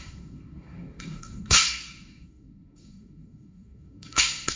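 Sharp metallic clacks from the action of a KJW M9A1 gas blowback airsoft pistol being worked: one loud clack almost two seconds in, then two more close together near the end.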